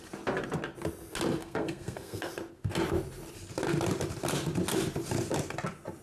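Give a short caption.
Flexible ribbed ducting crinkling, scraping and clicking in irregular bursts as it is worked by hand over a range hood's round steel duct collar, with a faint steady hum beneath.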